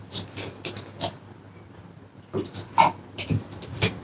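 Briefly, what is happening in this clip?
A person sipping a soft drink and swallowing.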